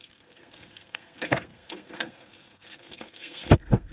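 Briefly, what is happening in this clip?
Car keys jangling and clicking while a car door is opened.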